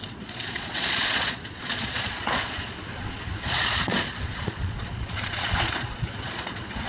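Dry coconut palm fronds being pulled and shaken, rustling and crackling in bursts, with three sharp snaps spread through.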